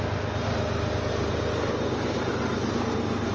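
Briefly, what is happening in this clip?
Rear-end distributed-power locomotive of a grain train, a CN GE ES44AC diesel, working under power as it passes.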